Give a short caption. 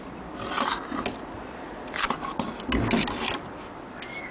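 Irregular metallic clicks and knocks as an antique French mantel clock movement and its brass bezel and back cover are handled, lifted off a kitchen scale and set down on a wooden table.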